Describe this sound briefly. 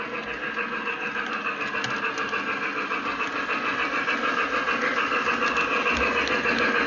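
A model 2-8-2 Mikado steam locomotive pulling loaded coal hopper cars, running along the track with a fast, even clatter.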